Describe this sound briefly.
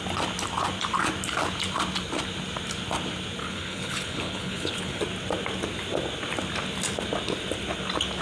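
Close-miked eating: spicy instant noodles slurped and chewed with many wet mouth clicks, mixed with crunchy bites of raw cucumber.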